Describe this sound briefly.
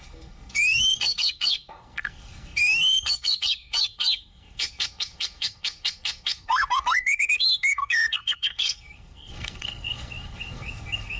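White-rumped shama (murai batu) singing loudly in an agitated, aggressive mood: bursts of rapid-fire repeated notes, upward-sweeping whistles and short trills, phrase after phrase with brief pauses between them.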